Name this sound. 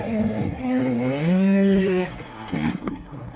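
dirt bike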